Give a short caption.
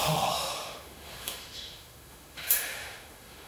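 A man breathing hard after a set of push-ups: a few loud gasping breaths and sighs.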